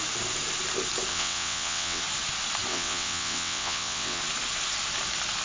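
Snake gourd strips sizzling in hot oil in a karahi, a steady hiss, with a few light taps as a spatula stirs them.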